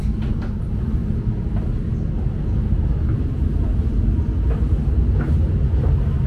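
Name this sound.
train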